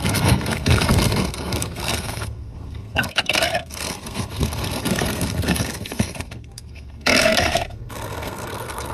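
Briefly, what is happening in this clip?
Ice cubes being scooped out of a plastic cooler into a plastic tumbler: scraping and crunching.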